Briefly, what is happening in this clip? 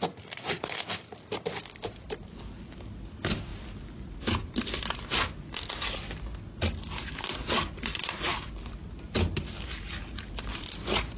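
Hands squeezing, stretching and pressing fluffy slime.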